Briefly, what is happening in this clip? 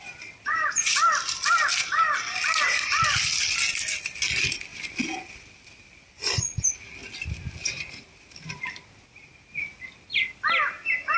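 A crow cawing in short runs.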